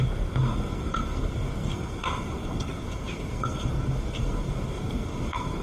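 Pickleball rally: a paddle striking the hard plastic ball in a series of sharp pocks a second or two apart, the loudest a little over two seconds in.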